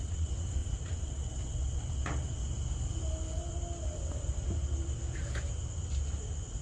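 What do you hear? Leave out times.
Crickets trilling in a steady, unbroken high drone over a low rumble, with a few faint knocks.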